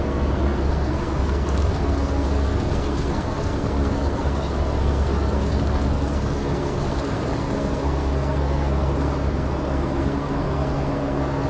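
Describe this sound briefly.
Steady machine hum with a continuous water-like rushing over it.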